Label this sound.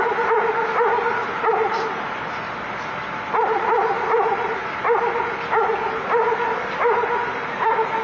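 dog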